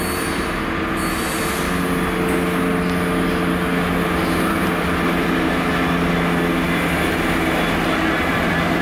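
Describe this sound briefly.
EWS Class 66 diesel locomotive, a two-stroke V12, running with a steady engine note as it draws through.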